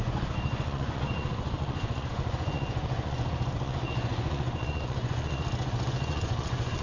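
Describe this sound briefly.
Honda motorcycle engine idling steadily, heard close up from the rider's seat.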